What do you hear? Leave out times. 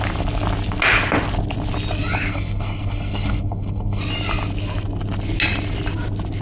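A pot of pindang serani stew simmering and bubbling as a spatula stirs it, over a steady low hum.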